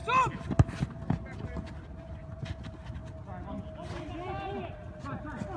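Footballers shouting across the pitch, with a sharp thud of a football being struck about half a second in and a lighter knock half a second later. A faint steady hum runs underneath.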